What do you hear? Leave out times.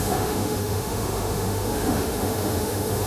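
Hot-water pressure washer lance spraying a truck, a steady hiss of high-pressure water over a constant mechanical hum with a steady tone.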